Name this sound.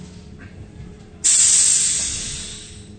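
train door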